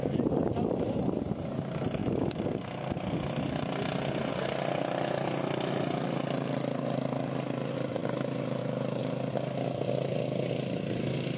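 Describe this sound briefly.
Racing lawn mower engines running hard as the mowers lap a dirt track, their pitch rising and falling as they rev and pass.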